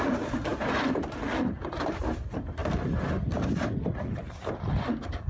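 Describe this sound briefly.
Snow shovels scraping and chopping snow off steps in irregular, repeated strokes, some short and sharp, some drawn out.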